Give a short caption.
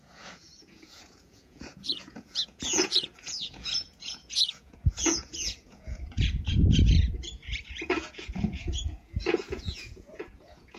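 Small birds chirping off and on, mixed with soft rustling and tapping of hands working dough on a cloth.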